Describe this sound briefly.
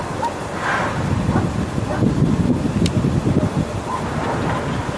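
Wind buffeting the camera microphone: an uneven low rumble that swells and fades.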